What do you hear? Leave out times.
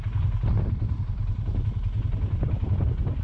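A small engine idling steadily, with a low rumble throughout.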